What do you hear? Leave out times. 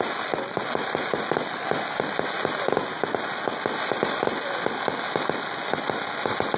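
Fireworks popping and crackling.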